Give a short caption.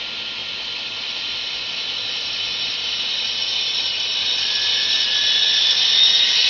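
Sound decoder of an HO scale Union Pacific GTEL gas turbine locomotive model, heard through its small onboard speaker.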